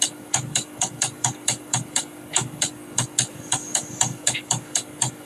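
Rapid, fairly even clicking from a computer's keyboard or mouse, about five clicks a second, as a document is scrolled, over a faint steady hum.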